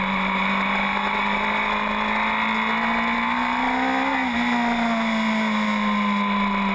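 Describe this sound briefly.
2009 Honda CBR1000RR superbike's inline-four engine ridden hard on track, heard from on board.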